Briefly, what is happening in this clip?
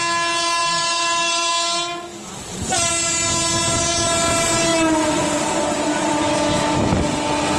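A WAP-7 electric locomotive's horn sounds two long blasts.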